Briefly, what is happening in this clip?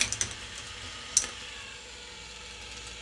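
K'NEX ball machine running: small battery-driven lift motors whir through plastic gears and chains while balls click and rattle along plastic track.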